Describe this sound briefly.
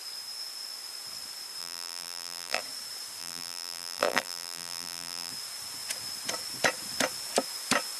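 Wooden pestle pounding garlic, chilies and lemongrass in a wooden mortar to make a chili paste. A few scattered knocks come first.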